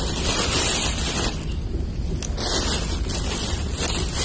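Crinkling, rustling handling noise in three bursts, the first lasting over a second, as the freshly caught climbing perch is being stowed away to take home.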